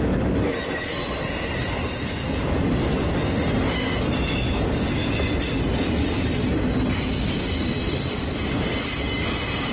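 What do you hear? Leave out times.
Autorack freight cars rolling past at close range: a steady rolling clatter from the wheels and trucks, with high-pitched wheel squeal made of several thin tones that come and go as different cars pass.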